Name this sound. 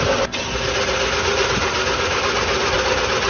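wood lathe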